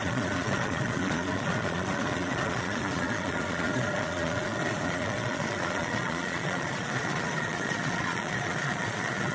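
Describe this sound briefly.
Soybean washing machine running steadily, its drive motor humming with a few constant tones over the even noise of the churning tub.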